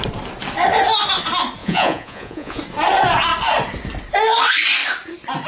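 A baby belly-laughing in several hearty bursts.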